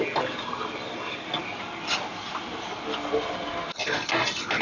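Wooden slats of a tent frame knocking and clicking together as they are fitted into place, a few light clicks and one sharp knock, the loudest, about four seconds in.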